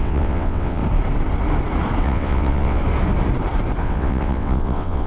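Steady wind noise on the microphone while riding a Suzuki scooter, with the scooter's engine and tyre noise mixed underneath.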